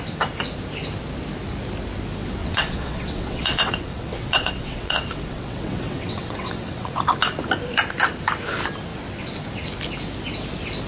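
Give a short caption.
China cup clinking against its saucer.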